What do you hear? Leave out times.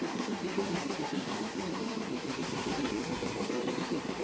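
Express passenger train running at speed, heard from the open doorway of a coach: a loud, steady rumble of the running gear with occasional clicks of the wheels over rail joints.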